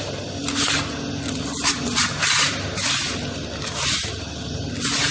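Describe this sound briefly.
Hands rubbing and tossing a dry, crumbly ground-peanut and sugar filling in a metal baking tray.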